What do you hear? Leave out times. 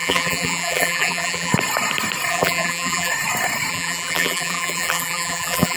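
Muddy floodwater flowing steadily, a continuous rushing hiss, with scattered sharp ticks and taps throughout.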